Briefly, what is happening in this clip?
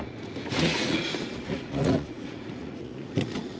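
White plastic sink drain parts being handled and fitted by hand as a P-trap is reassembled: scattered light plastic clicks and knocks.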